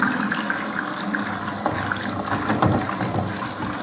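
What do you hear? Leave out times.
Daewoo DWD-FT1013 front-loading washing machine early in a cotton 40°C wash.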